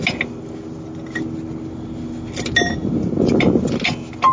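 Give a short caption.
Metal tools and suspension parts clinking and rattling as they are handled, in three bursts with a few sharp metallic pings, over a faint steady hum.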